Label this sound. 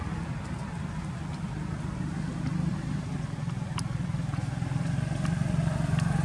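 vehicle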